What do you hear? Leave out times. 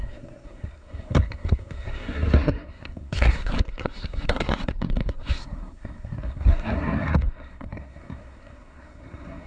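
Hollow knocks and clatter of a paddle and gear against plastic kayak hulls.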